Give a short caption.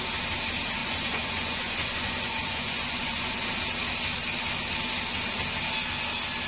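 Sawmill band saw running steadily as its blade rips lengthwise through a slab of reddish wood, with a continuous even noise and a low hum.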